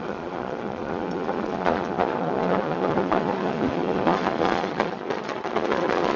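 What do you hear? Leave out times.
Vintage tram passing close on curved track, its wheels and running gear rattling and grinding over the rails.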